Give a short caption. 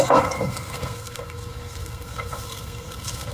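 Hands laying sliced onion rings in a ceramic baking dish.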